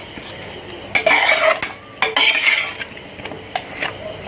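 Stainless steel spatula stirring chicken 65 in thick masala around a metal pot: scraping strokes against the pot's base and sharp metal-on-metal clinks, with a light sizzle from the pan.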